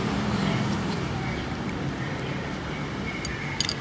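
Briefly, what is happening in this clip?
Steady hum of passing street traffic, with a few sharp clicks.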